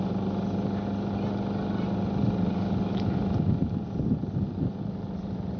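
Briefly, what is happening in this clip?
A motor running with a steady, even hum.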